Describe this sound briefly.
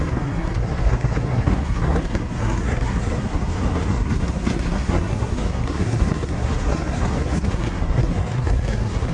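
Cruiser-style motorcycle engine running steadily at road speed, with wind buffeting the microphone.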